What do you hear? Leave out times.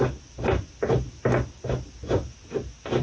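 Cheap aftermarket dryer drum roller with a red plastic hub, turned by hand on its shaft.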